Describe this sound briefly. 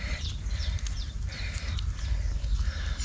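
Birds calling in short, scattered chirps over a low, steady rumble.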